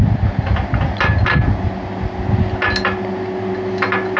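Silicone spatula pressing and leveling shredded kunafa pastry in a glass dessert bowl: soft pressing and scraping, with several light clicks of the spatula against the glass, a few of them ringing briefly.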